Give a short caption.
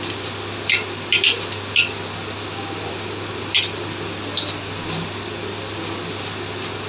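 Fried cabbage pakodas draining in a wire-mesh skimmer over hot oil in a kadai: scattered light crackles and ticks, a few at a time, over a faint steady hum.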